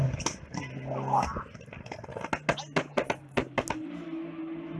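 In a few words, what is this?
rally car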